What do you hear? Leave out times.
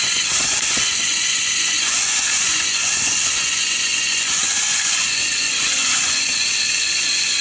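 Lego Technic motorized winch reeling in its string under load, driven by a Power Functions medium motor through a 24:1 gear reduction.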